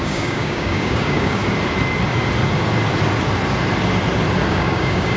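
Steady outdoor street ambience: a low rumble with a faint, steady high whine above it.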